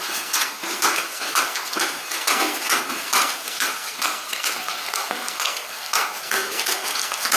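Footsteps of a person walking at a steady pace, about two steps a second, each step a short sharp click.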